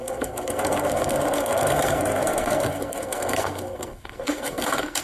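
Domestic sewing machine stitching steadily at a moderate speed for about four seconds, then stopping. A few scattered clicks and knocks follow as the machine and fabric are handled.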